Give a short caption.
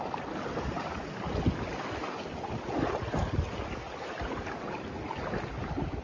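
Wind on the microphone with shallow seawater sloshing and splashing around wading feet.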